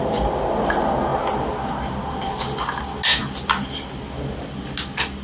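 Foldable plastic phone stand being handled and folded, its hinges clicking sharply a few times, the loudest click about three seconds in. Before that, a faint rustle of gloved hands on the plastic.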